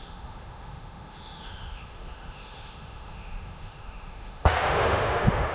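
Shotgun shot about four and a half seconds in: a sudden blast followed by a rolling echo that fades over about a second and a half.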